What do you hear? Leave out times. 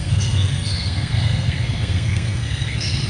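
Birds calling again and again.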